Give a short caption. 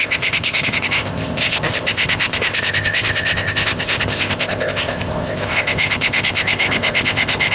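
Vintaj reliefing block, coarse grit side, scrubbed quickly back and forth on a patina-coated brass pendant blank: a fast, even rasping in several runs with brief pauses. It is sanding the tacky patina off the raised embossing so the pattern shows through.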